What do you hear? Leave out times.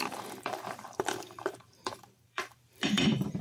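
Rinsed cannellini beans being scraped off a plastic spatula with a wooden spoon and dropped into a pot of broth.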